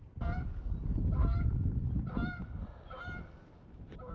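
Canada geese flying overhead, honking in a series of calls about one a second, starting about half a second in. A low rumble lies under the first few calls.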